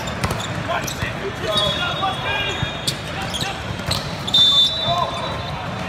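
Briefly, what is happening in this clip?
Sounds of an indoor volleyball match in a large, echoing hall: sharp ball contacts, brief high squeaks from shoes on the court, and players' voices calling out.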